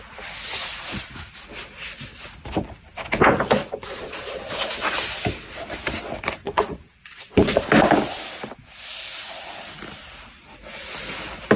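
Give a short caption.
Pages of a large hardback photo book being turned by hand: a few soft paper swishes and rubs.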